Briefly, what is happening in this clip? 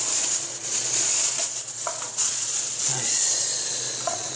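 Automatic pancake machine running as it bakes pancakes between heated plates: a steady hiss and low hum.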